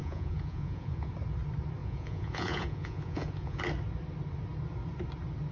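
Small capped medicine bottles being picked up, shifted and set down on a granite countertop: a short rattle of knocks about two and a half seconds in, then single knocks about half a second and a second later. A steady low hum runs underneath.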